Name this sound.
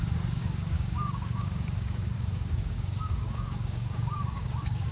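ambience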